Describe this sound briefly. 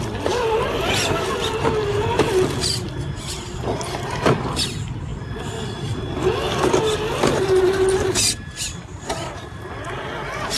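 Electric drive motors and gearboxes of Traxxas TRX-4 RC rock crawlers whining, the pitch rising and falling with the throttle, with scattered knocks as the tyres and chassis bump over rocks.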